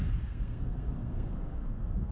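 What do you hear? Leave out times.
Road traffic at a street crossing, a steady low rumble, with wind buffeting the microphone.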